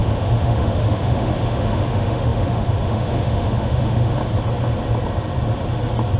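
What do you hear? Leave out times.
Steady rush of air over a glider's cockpit and canopy in the last of the approach and the flare, with the airbrakes out, easing off a little as the glider loses speed.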